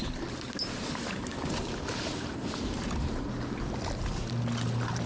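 Wind rumbling on the microphone over the open-water noise of a boat, with a few faint ticks. A low steady hum grows stronger about four and a half seconds in.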